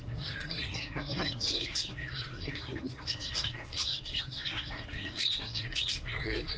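Many small cage birds chirping and squawking together in an aviary, a dense, unbroken chatter of short, high calls.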